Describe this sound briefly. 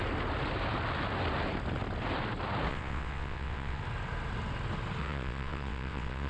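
Steady low rumble of a motorcycle on the move, its engine and the wind over the microphone.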